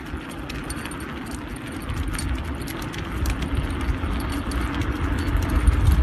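Irregular light metallic jingling and clinking over a steady low rumble of mountain-bike tyres rolling on a dirt path.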